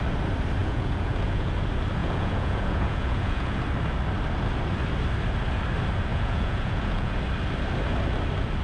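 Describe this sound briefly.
Motorbike engine running steadily while riding along a road, with a low engine hum under a constant rush of wind and road noise.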